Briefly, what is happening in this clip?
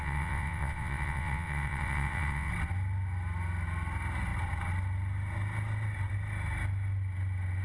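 KTM 990 SMR's V-twin engine, heard close up at the exhaust, running under way. Its note steps up and down in pitch several times as the throttle opens and closes.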